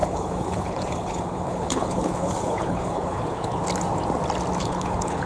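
A two-person kayak being paddled: water sloshing and gurgling along the hull, with scattered small splashes and drips from the paddles, the clearest about two and four seconds in. A steady low hum runs underneath.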